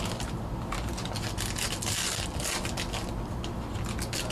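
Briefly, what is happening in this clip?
Foil trading-card pack wrappers (Panini Prizm Baseball hobby packs) being torn open and crinkled, in a series of short, irregular rustling bursts.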